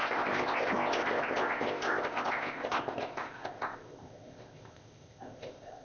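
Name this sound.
applause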